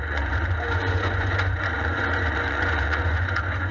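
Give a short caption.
Allis-Chalmers 160 tractor's three-cylinder Perkins diesel engine running steadily close to the microphone as the tractor drives through snow.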